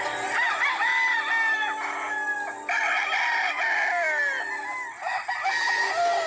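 Gamefowl roosters crowing several times in quick succession, the crows gliding in pitch and partly overlapping.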